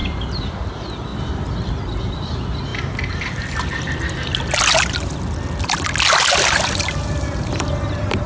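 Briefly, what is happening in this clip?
Lake water sloshing and trickling as a barramundi is released in the shallows.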